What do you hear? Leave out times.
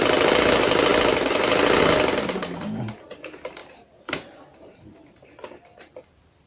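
Sewing machine running a straight seam along a narrow 1-inch fabric strip.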